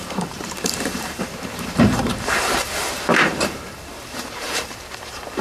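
Knocks and thumps of someone moving through a cramped metal locomotive interior: a dull thump about two seconds in and a sharper knock about a second later, with lighter clicks and rustling between.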